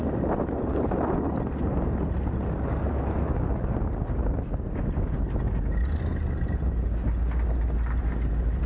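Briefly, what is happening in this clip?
A 1977 Jeep Cherokee driving on a dirt trail, heard from a camera mounted on its outside: a steady low rumble of engine and road noise with wind on the microphone.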